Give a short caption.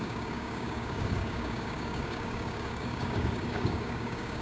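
Mack LEU garbage truck with a McNeilus body running at the curb.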